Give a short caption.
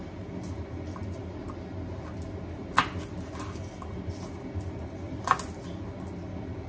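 Kitchen knife cutting garlic cloves on a cutting board.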